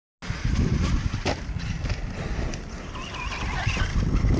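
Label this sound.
RC truck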